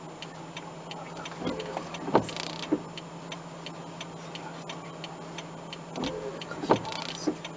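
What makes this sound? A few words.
windscreen wiper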